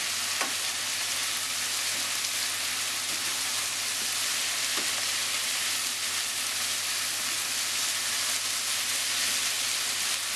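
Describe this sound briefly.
Diced chicken, onion and corn sizzling steadily in a frying pan as they are stir-fried.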